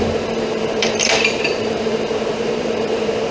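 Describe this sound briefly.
Steady machine hum, with a few sharp metallic knocks and clicks as a steel angle section and a scriber are handled on a steel workbench.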